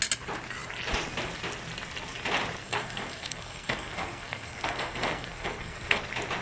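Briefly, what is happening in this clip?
Jackfruit cooking in coconut milk in a pot, the liquid simmering with a steady crackly bubbling and popping, with a few sharp clicks.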